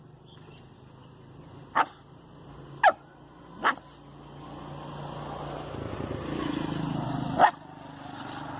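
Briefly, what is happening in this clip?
Young dog barking at its own reflection in a mirror: six short, sharp barks, each dropping in pitch.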